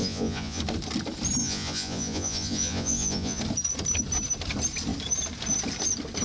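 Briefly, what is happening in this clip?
Clydesdale hooves clopping and iron-rimmed carriage wheels crunching over a gravel road in a steady, dense clatter. High, thin squeaks come and go above it.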